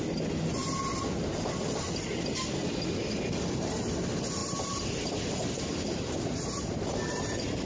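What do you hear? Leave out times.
PKP Intercity passenger coaches of a departing train rolling past at close range, their wheels clattering over the rail joints, with a few short, faint wheel squeals.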